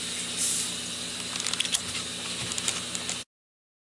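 Steady room tone: a low hum under a faint hiss, with a brief rustle less than a second in and a few faint clicks around two seconds in. The sound then cuts off abruptly to dead silence about three and a half seconds in, where the recording ends.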